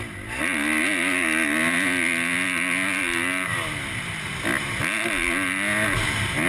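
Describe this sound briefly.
Motocross dirt bike engine revving hard and dropping off again and again as the bike accelerates down straights and backs off for turns, heard from the rider's helmet.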